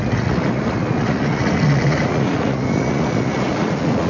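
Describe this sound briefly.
ParkZone Spitfire RC model's electric motor and propeller at high throttle through take-off and low flight, heard from the onboard camera as a loud, steady rush of prop and wind noise.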